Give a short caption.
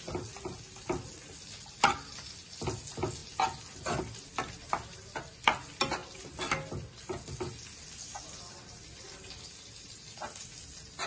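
A spatula stirring mushrooms in a cream sauce in a nonstick pan, with quick, irregular scrapes and knocks against the pan over a low sizzle.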